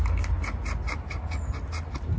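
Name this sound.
dog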